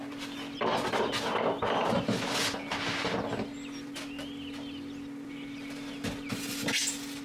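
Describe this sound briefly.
Hands handling a polystyrene foam box and a lamp-holder cable.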